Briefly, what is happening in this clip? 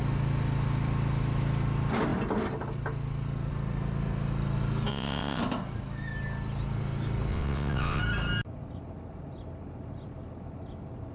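Heavy diesel engine running steadily close by.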